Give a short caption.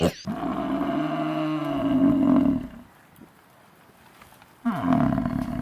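A string of different livestock calls one after another.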